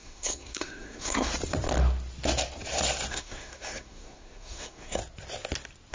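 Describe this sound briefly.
Handling noise from a multimeter and its test leads being moved about on a hard worktop: irregular clicks, rustles and knocks.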